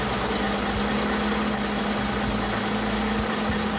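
Restored STL London bus engine idling steadily in the chassis, with its cooling fan spinning and an even low pulsing from its firing.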